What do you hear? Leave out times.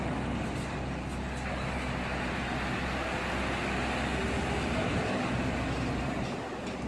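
Scania V8 diesel truck engine pulling a heavy low-loader trailer away from a standstill.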